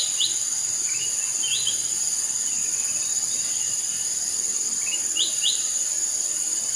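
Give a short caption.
Steady high-pitched insect drone.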